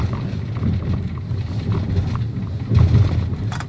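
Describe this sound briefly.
A moving vehicle's steady low rumble.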